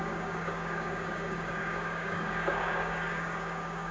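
Steady low hum with faint hiss, the background noise of a VHS tape transfer; no train is heard.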